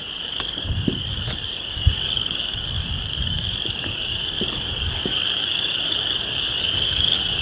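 A chorus of small marsh frogs calling in a steady, high-pitched drone that carries on without a break, with a few scattered low thumps.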